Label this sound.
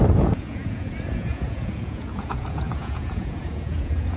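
wind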